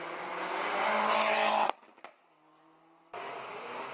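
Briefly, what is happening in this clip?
Competition rally and hill-climb cars accelerating hard, engines revving up and dropping back again and again as they shift through the gears.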